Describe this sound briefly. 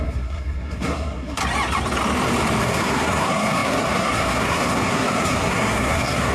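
Diesel power unit of an Al-Jon 580 car logger starting up and running.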